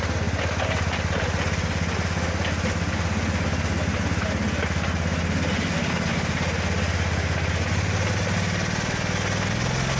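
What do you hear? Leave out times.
Small engine of a miniature railway diesel-outline locomotive running steadily as it hauls the train, with scattered faint clicks.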